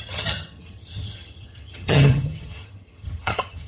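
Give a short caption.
Kitchen dishes being handled as a small plate is fetched.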